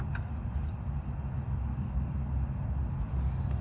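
Outdoor night ambience: a steady low rumble with a faint, steady high chirring of crickets, and a couple of faint ticks about a quarter second in.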